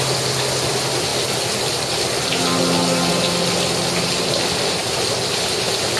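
Heavy rain pouring onto a flooded patio: a dense, steady hiss of drops splashing into standing water, with a low hum underneath.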